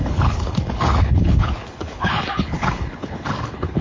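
A horse's hooves thudding on a sand arena surface at the canter, in an uneven run of dull beats.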